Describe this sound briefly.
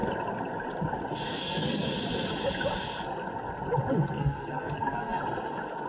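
Scuba regulator breathing heard underwater.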